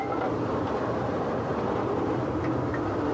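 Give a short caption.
Steady rushing background noise of a working restaurant kitchen stove, with scattered clinks and scrapes as a metal slotted spatula lifts steamed clams out of an aluminium sauté pan.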